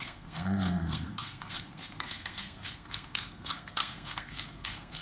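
Handheld pepper mill being twisted to grind black peppercorns, a quick even run of crunching clicks, about four a second.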